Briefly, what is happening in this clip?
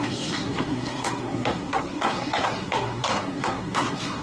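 Chopsticks knocking against a paper instant-noodle cup while stirring noodles.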